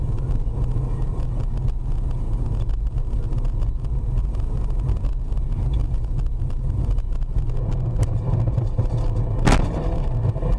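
Dashcam car interior while driving: a steady low rumble of engine and tyres, then a sudden loud bang about nine and a half seconds in as another car slides into it in a collision.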